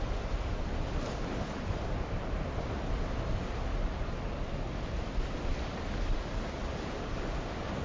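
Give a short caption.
Ocean surf breaking and washing around jetty rocks, with wind buffeting the microphone as a steady low rumble.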